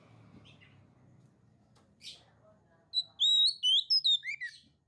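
Oriental magpie-robin (kacer) singing: a faint single call, then, about three seconds in, a loud burst of quick whistled notes that sweep up and down, lasting under two seconds.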